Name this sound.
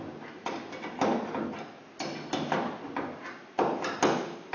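metal clanking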